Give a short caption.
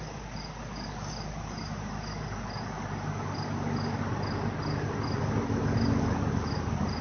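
Cricket chirping faintly, a high chirp repeating at an even pace, over a low background rumble.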